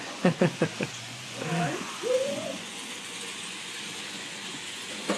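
A run of quick clicks, then a young child's short, high-pitched vocal sounds, one gliding up and back down, about two seconds in, and a single click near the end.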